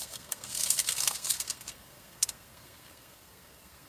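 Food packaging being handled: a cardboard box and clear plastic wrapper crinkling in a dense run of crackles over the first two seconds, with one more sharp crackle about two and a half seconds in.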